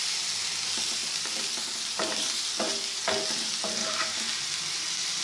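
Goat liver and spice masala sizzling in oil on a tawa, with a steady hiss. Several times in the middle the stirring utensil knocks and scrapes against the pan, each stroke giving a short ring.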